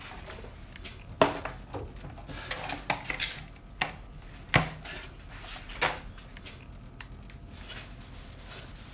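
Hard objects being handled and knocked together: a run of about eight irregular clinks and knocks over the first six seconds, then quieter.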